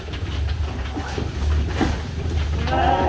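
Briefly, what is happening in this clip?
Penned livestock bleating.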